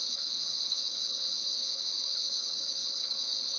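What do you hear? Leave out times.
bGeigie Nano Geiger counter clicking so fast against a highly radioactive autunite (uranium ore) sample that the clicks merge into a steady, high buzz. This is tens of thousands of counts a minute.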